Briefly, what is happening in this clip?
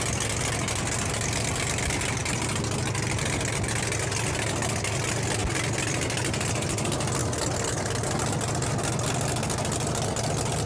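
First-generation Camaro drag car's engine running at the starting line, a steady rumble.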